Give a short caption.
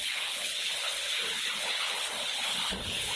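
Refrigerant gas hissing steadily as an AC recovery-and-recharge machine charges it into a car's air-conditioning system.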